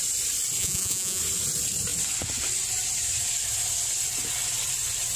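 Steady machine noise: an even hiss over a low hum, unchanging throughout.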